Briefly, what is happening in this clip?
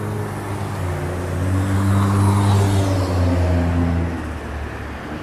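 Street traffic.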